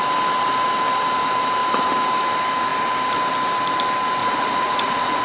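Steady low recording hiss with a thin, constant tone running through it, and two or three faint ticks late on.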